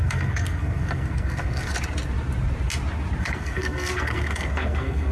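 Small irregular clicks and taps of a screwdriver and screws against a laptop's plastic bottom case, about a dozen over the few seconds, over a steady low hum.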